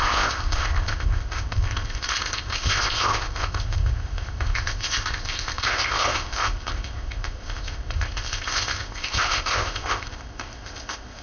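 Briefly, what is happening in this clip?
Foil Panini Prizm basketball card packs being torn open and crinkled by hand, one after another.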